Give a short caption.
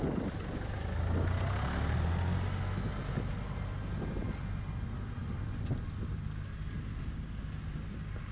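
John Deere loader tractor's diesel engine running under load while pulling a stranded limousine.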